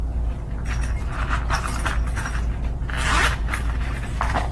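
Scratchy rustling and scraping of something being handled, in short irregular bursts that start about half a second in and grow busier toward the end.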